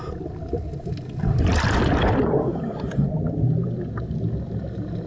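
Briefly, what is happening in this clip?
A diver's exhaled air bubbling out of the breathing regulator, heard underwater.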